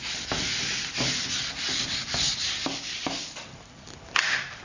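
Whiteboard being wiped with a handheld eraser: a dry rubbing hiss in repeated back-and-forth strokes. The wiping stops about three and a half seconds in, and a short click follows near the end.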